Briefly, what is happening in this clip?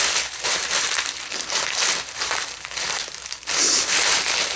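Bubble wrap crinkling and rustling as it is handled and pulled off by hand, an uneven run of crackles that swells and fades.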